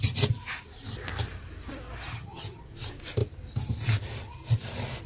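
Knife blade scraping and carving a notch into the edge of a dried clay-and-straw tandoor lid: a quick run of short rasping strokes at the start, then fainter, sparser scrapes.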